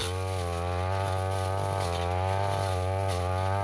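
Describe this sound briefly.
Petrol backpack brush cutter running at high revs.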